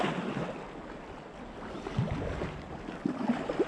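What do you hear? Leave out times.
River water rushing and splashing, with irregular surges and a few sharp splashes, while wind buffets the microphone.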